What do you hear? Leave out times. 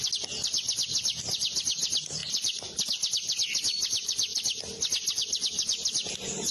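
Ciblek gunung, a prinia, singing a long, continuous rolling trill.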